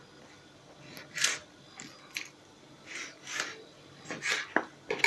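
Kitchen knife cutting fresh green beans on a plastic cutting board: a string of short, sharp cuts and taps at irregular spacing, starting about a second in, with a quicker, louder cluster just before the end.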